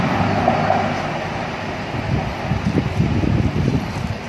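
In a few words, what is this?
engine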